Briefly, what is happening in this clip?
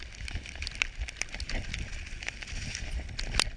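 Specialized Demo 7 downhill mountain bike running fast down a wet, muddy trail: tyres hissing and crunching over mud and stones, with constant irregular clicks and rattles from the bike, over a steady low rumble of wind on the handlebar-mounted camera's microphone.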